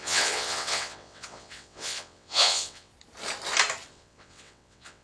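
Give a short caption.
A run of short rustling, knocking handling noises as a person sits down on a shop stool and handles a new plastic funnel.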